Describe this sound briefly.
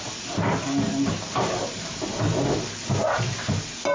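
Dishes, pots and cutlery clinking and clattering in a kitchen sink as they are washed by hand, over a steady hiss, with many short knocks throughout.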